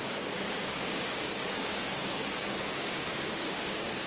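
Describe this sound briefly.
Steady rush of a rocky mountain stream.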